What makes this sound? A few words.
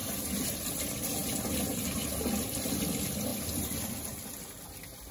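water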